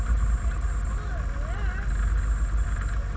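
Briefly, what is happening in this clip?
Motorboat running steadily under way, a constant low rumble with a few steady tones above it, and faint voices now and then.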